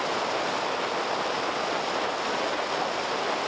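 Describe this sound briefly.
Steady rushing road and tyre noise of a car driving on a snow-covered road, heard from inside the cabin.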